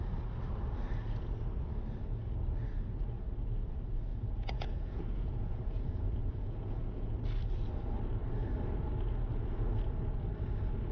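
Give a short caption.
Wind rushing over a bike-mounted GoPro HERO 12's microphone while riding on asphalt, a steady heavy low rumble with tyre noise, broken by occasional clicks and rattles from the bike.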